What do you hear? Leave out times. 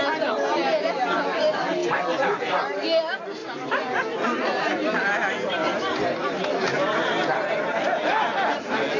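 Several people talking at once in close conversation.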